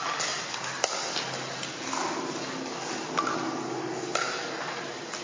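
Pickleball paddles striking a hard plastic ball: about five sharp, separate pocks, each with a short ring, echoing in a large hall. Faint voices murmur under them.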